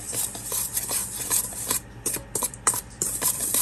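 Wire whisk stirring a dry flour mix in a stainless steel bowl: soft, irregular scraping with light ticks of the wires against the metal.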